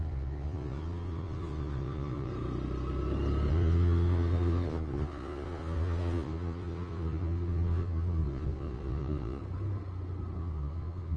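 TVS Raider 125's single-cylinder engine running on the move. The revs build and it grows louder about a third of the way in, then it drops back and runs steadily.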